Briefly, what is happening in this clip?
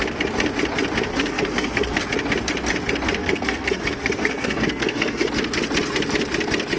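Engine of a small homemade tractor idling steadily, with an even, rapid knock of firing strokes.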